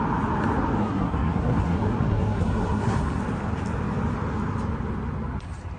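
Steady low rumble of outdoor background noise, even in level, that drops away abruptly near the end.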